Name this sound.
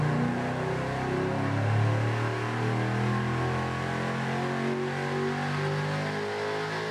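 V8 engine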